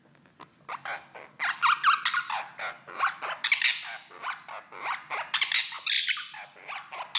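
Monk parakeet calling in a rapid, harsh run of squawks, starting about a second in.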